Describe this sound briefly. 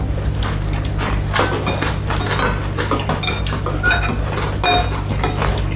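Chopsticks clinking and scraping against a porcelain bowl as spicy noodles are mixed and lifted: a run of irregular light clinks, some with a short ringing tone.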